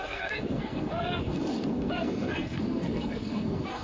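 Several people shouting in short, pitched calls, over steady wind rumble on the microphone.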